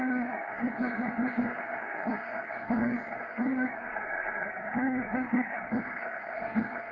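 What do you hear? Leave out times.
Morse code (CW) from a Kenwood TM-255 2-metre transceiver's speaker: a low-pitched beep keyed in dots and dashes, in groups with short pauses, over steady receiver hiss.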